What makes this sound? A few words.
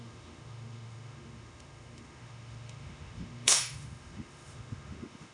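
air pistol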